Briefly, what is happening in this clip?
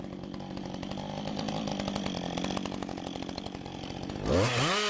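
Husqvarna 562 XP two-stroke chainsaw idling.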